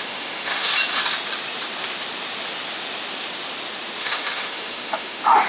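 Gymnastic rings and their metal hanging hardware clinking and jingling as a man swings upside down from them, in two short bursts about half a second in and about four seconds in, over a steady hiss. A brief higher-pitched sound follows near the end.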